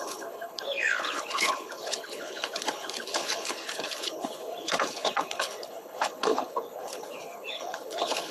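A few sharp knocks, the loudest about four and a half and six seconds in, with a bird call that slides down in pitch about half a second in, over a faint rural background.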